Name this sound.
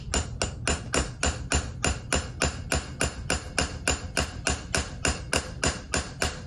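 hammer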